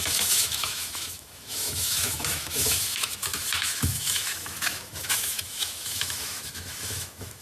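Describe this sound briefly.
A sheet of A5 paper being folded by hand: the paper slides and rustles while fingers press and smooth it along its folds, with a few sharper crackles and soft knocks.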